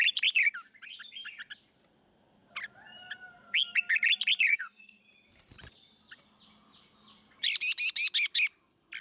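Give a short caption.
Red-whiskered bulbul singing.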